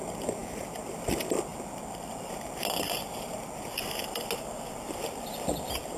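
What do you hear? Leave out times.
Hands rummaging through a soft fabric tackle bag: plastic tackle boxes and gear inside click and knock against each other in about a dozen scattered, sharp knocks.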